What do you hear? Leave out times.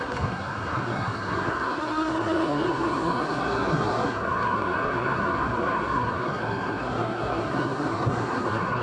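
Sur-Ron electric dirt bike's motor and drivetrain whining while riding.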